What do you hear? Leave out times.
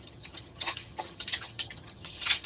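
Cardboard mailing box being opened and handled: its flaps and lid scrape and rustle in a series of short bursts.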